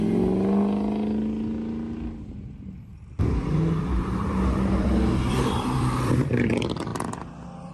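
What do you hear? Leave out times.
Cars accelerating hard, their engine notes climbing in pitch, in four short segments that cut abruptly from one to the next.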